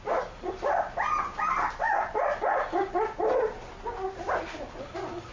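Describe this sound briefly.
Several young puppies yipping and whimpering in a rapid stream of short, high calls.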